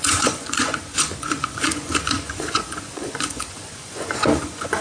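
Small screwdriver working the terminal screw of a modular DIN-rail isolator as a wire is fitted. It makes a run of irregular small clicks and ticks from the tool, the screw and the plastic housing, with a slightly louder click about four and a half seconds in.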